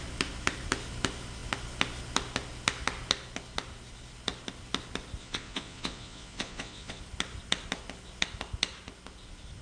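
Chalk writing on a chalkboard: a quick, uneven run of sharp taps and clicks, about three a second, as each stroke strikes the board. There are brief pauses just before the middle and near the end.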